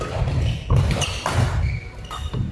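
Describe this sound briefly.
Badminton rally.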